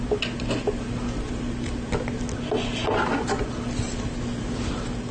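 Plastic LEGO Technic parts handled and pressed together, with friction pins pushed into a lift arm. Scattered small clicks and rubbing, loudest a little past the middle, over a steady low hum.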